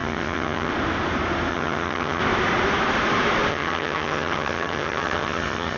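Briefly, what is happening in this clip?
Paris Métro MP 73 rubber-tyred train pulling out of the station: a rushing noise that builds as the train gathers speed, with a faint rising whine underneath.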